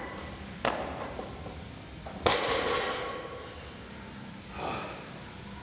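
A 260 kg barbell loaded with bumper plates hitting the floor twice during deadlift reps. There is a sharp knock about a second in, then a louder one about two and a half seconds in that rings on briefly.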